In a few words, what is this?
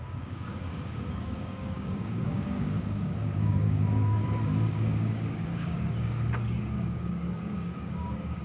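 wire brush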